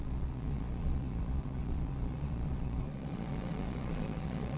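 Semi-truck's diesel engine and road noise droning steadily inside the cab at highway speed. About three seconds in, the engine note shifts and drops slightly.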